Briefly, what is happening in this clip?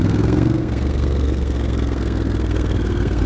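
Honda NC700S parallel-twin engine breathing through a Hurric RAC 1 aftermarket exhaust with its dB-eater baffle fitted, heard from the pillion while riding. The engine note climbs in pitch through several pulls up the gears and drops away between them as the throttle is closed.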